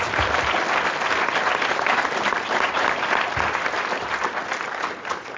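Audience applauding: many hands clapping together, building through the middle and dying away near the end.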